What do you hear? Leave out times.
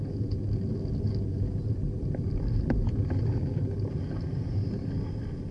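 Carrera CX bicycle riding on the road, heard through a handlebar-mounted camera: a steady low rumble of tyres and frame vibration, with scattered small clicks and knocks from bumps in the surface.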